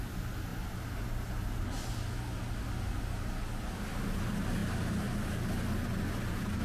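Steady low mechanical drone of the ferry's engines running through the ship, growing a little louder about halfway through.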